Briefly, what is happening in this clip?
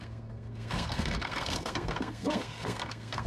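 Knocks, clicks and rustling as a small sharpnose shark is held and unhooked in a landing net on a fibreglass boat deck.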